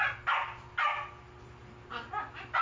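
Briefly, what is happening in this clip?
Dog barking in short runs of quick barks with pauses between, over a faint steady hum.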